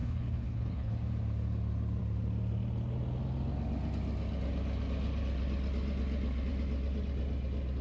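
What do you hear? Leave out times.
Classic cars' engines rumbling low and steady as they drive off one after another.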